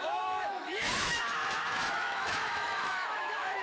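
A crowd of men shouting. About a second in, the shouting swells into a loud roar of many voices at once.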